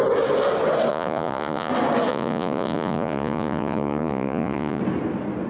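RAF Eurofighter Typhoon's twin Eurojet EJ200 turbofans in afterburner, a loud jet roar with a ragged crackle through the first half. The roar eases somewhat as the jet climbs away.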